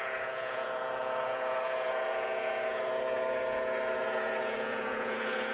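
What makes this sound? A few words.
powered parachute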